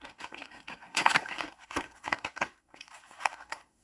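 Irregular light clicks, taps and rustles of hands handling wooden colored pencils and a cardboard pencil box on a wooden table, with a couple of longer scraping rustles.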